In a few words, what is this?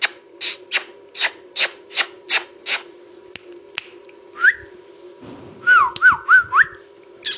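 clicking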